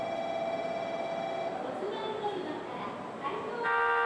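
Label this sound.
train horn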